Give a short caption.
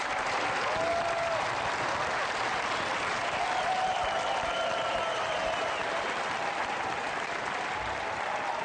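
A studio audience applauding steadily, with scattered shouts and cheers over the clapping.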